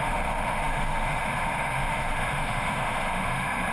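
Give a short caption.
Four-wheel-drive vehicle driving along a sandy outback track, its engine running under a steady rush of wind and tyre noise on the outside-mounted camera.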